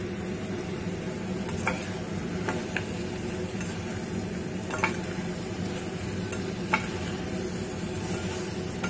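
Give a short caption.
Long metal spatula stirring and scraping soft-cooked vegetables and greens in a metal kadai, with the mix sizzling as it is fried down.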